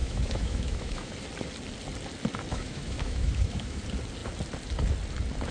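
Footsteps over loose rocks and gravel, with scattered clicks of stones knocking together and a low wind rumble on the microphone.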